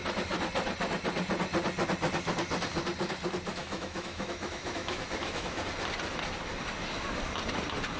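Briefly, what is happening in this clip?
Narrow-gauge steam tank engine passing close by, its exhaust chuffing in a fast, even beat.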